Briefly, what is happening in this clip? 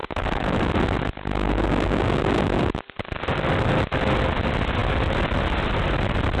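Motors of a Leader 120 mini FPV quadcopter running on a 2S battery, a dense buzzing heard through a crackly, narrow analog audio feed.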